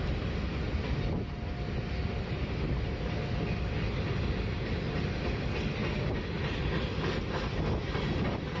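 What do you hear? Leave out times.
Freight train cars (boxcars, centerbeam flatcars and a tank car) rolling past: a steady rumble of steel wheels on rail, with the clickety-clack of wheels over rail joints.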